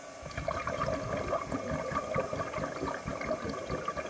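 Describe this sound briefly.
A diver's exhaled breath bubbling and gurgling underwater.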